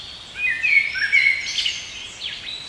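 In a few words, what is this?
bird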